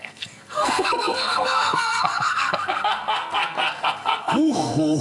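Loud, prolonged laughing that starts about a second in, with a rising-and-falling vocal cry near the end.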